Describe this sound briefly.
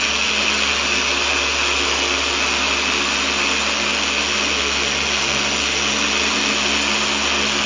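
Electric machine polisher with a yellow foam cutting pad running steadily on a car's painted hood, polishing out sanding marks.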